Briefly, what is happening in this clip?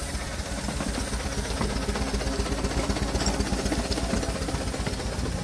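Miniature steam traction engine running close by: a rapid low beat of exhaust chuffs over a rumble.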